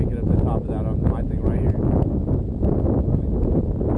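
Steady low rumble of a vehicle driving along a dirt road, heard from on board, with indistinct voices over it.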